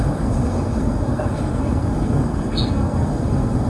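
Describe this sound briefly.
Steady low outdoor background rumble.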